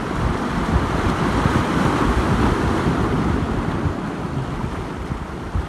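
Sea waves washing and breaking over shoreline rocks: a steady surf wash that swells over the first few seconds and then eases. Wind rumbles on the microphone underneath.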